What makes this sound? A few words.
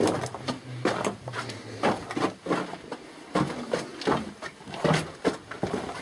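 footsteps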